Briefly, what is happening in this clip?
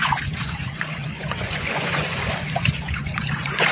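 Background soundtrack.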